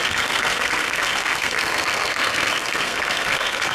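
Applause: a crowd clapping steadily.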